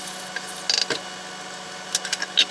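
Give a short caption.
Milk poured from a plastic jug into a hot cast iron breakfast skillet of eggs, with a faint sizzle.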